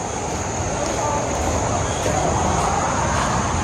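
A vehicle going by on the road, a steady rush of engine and tyre noise that builds slightly through the middle.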